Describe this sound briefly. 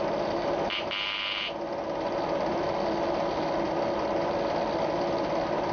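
16mm film projector running steadily with a constant mechanical hum and clatter while the silent leader plays.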